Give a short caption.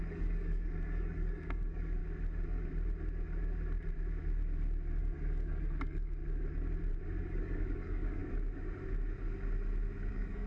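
Honda PCX 125 scooter's single-cylinder engine running under way, heard from on board with heavy wind rush on the microphone.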